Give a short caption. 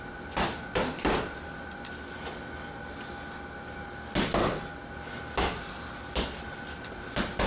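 Boxing gloves punching a hanging heavy bag: sharp thuds, some single and some in quick combinations.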